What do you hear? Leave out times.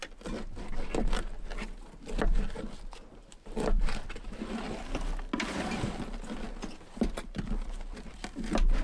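Irregular clicks, knocks and rattles of longline hooks and bait being handled while baiting halibut longline hooks.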